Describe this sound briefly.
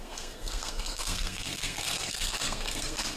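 Pokémon trading cards and booster-pack foil being handled.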